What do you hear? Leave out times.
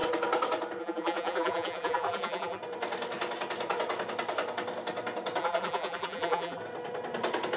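Homemade automatic sliding panel saw running: a rapid, even mechanical rattle over a steady hum.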